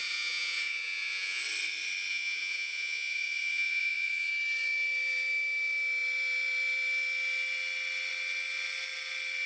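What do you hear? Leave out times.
Dishwasher pump motor spinning fast on a variable frequency drive set to about 100 Hz, well above its mains speed.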